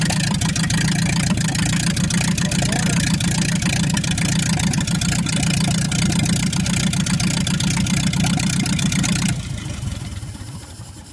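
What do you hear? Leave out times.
1929 Ford Model A's four-cylinder flathead engine, in a doodlebug tractor conversion, running steadily.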